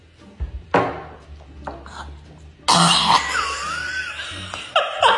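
People coughing and clearing their throats after downing a very sour shot of lemon juice and Warheads sour spray, with a wavering strained vocal cry about two and a half seconds in and more coughs near the end.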